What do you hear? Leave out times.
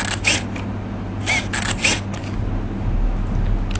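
Leica Minilux compact film camera being worked close to the microphone: a run of small sharp mechanical clicks.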